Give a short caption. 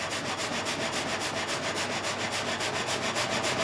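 Water-powered vertical frame saw with several blades cutting through a log.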